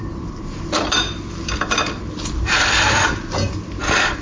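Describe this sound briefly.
Kitchen handling sounds: toast slices lifted out of a metal air fryer basket and laid on a ceramic plate, and a ceramic bowl set on that plate. It is an irregular run of short clinks, knocks, scrapes and rubs, with a couple of longer scraping stretches.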